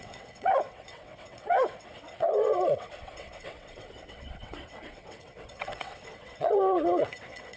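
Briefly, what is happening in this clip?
Young coonhounds barking treed, heads up at quarry raised in a tree: a dozen or so short barks and bawls, singly or in quick pairs.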